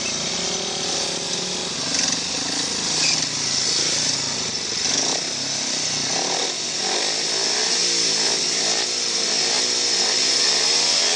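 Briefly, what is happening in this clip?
Speedway bike engines racing, heard from an on-board camera: 500cc single-cylinder methanol engines at full throttle. The pitch rises and falls as the bikes drive through the bends, over a steady high hiss.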